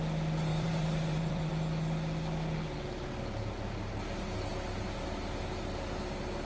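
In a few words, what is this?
crane engine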